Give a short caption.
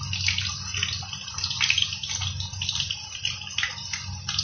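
Potato wedges sizzling in hot mustard oil in an aluminium kadhai: a steady frying hiss with many small crackles and pops.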